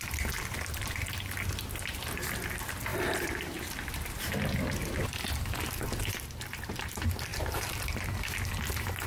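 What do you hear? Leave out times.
A litter of three-week-old Aussiedoodle puppies eating wet raw food from a shared dish: a steady mass of small smacking, lapping and chewing clicks.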